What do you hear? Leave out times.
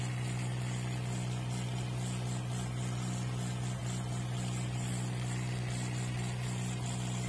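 Swaraj 855 tractor's three-cylinder diesel engine running loud and steady at constant speed, heard close up from the driver's seat on the move.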